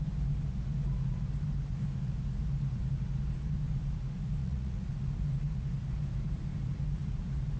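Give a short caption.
Steady low background hum.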